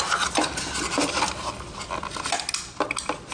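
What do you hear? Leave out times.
Hard plastic printer parts being handled: the power supply unit's casing is fitted into the printer's plastic base and a cover panel pressed into place.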